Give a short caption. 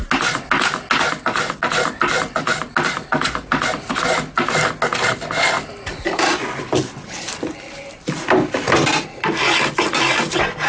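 Spokeshave shaving an ash hurley by hand, a quick run of short scraping strokes taking the saw marks off the wood.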